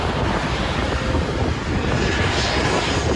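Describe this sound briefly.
Loud, steady engine noise of an airplane at close range, beginning abruptly just before and holding level.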